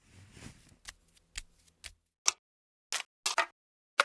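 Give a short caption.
A string of short, separate taps, clicks and set-down sounds, with dead silence between them: added foley for objects being placed on a plate and countertop in stop motion.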